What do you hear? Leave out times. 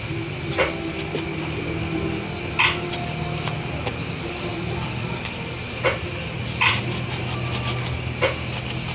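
Crickets chirping in short repeated trills over a steady high insect hiss.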